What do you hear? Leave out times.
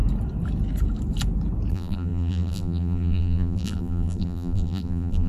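A man biting and chewing meat off a barbecue rib: irregular small wet clicks and smacks of the mouth, over a steady low hum.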